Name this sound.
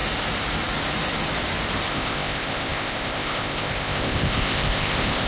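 rain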